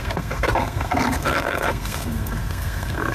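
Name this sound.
monkey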